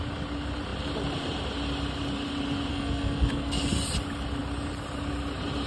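An engine running steadily with a constant hum at one pitch. There is a short knock a little past three seconds in, and a brief hiss just before four seconds.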